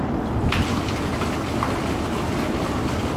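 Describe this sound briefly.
Wind rumbling and buffeting on the camera microphone.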